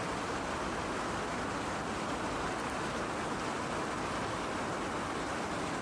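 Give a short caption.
Steady rush of a fast, shallow river flowing over stones.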